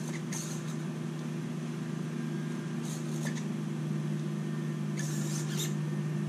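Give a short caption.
Small hobby servos on an RC crawler's camera gimbal whirring in short, scattered bursts as they move the mount, over a steady low hum from the powered-up rig. The gimbal's response is not yet set up correctly.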